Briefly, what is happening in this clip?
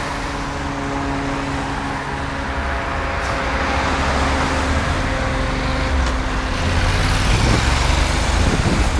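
Road traffic noise, cars passing with a steady engine hum.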